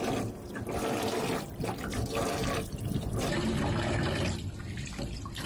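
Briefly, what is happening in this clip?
Tap water running into a stainless steel sink and splashing as hands scoop it over a wet dog being rinsed, in uneven surges.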